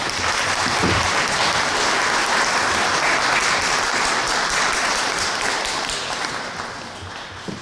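Audience applauding: the clapping breaks out suddenly, holds steady for about six seconds, then dies away near the end.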